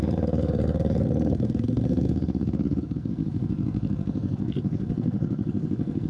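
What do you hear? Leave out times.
Small underbone motorcycle's engine running while being ridden.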